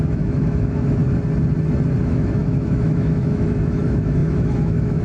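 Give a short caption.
Steady cabin drone of an Airbus A330-300 in the climb, heard from a window seat beside the wing: the turbofan engines and rushing airflow, with a constant low hum under the noise.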